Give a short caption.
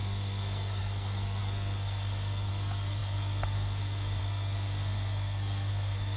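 Moragon M-1 light aircraft's piston engine and propeller running at steady power in the climb after takeoff, heard from inside the cockpit: a loud, even low hum that holds the same pitch throughout.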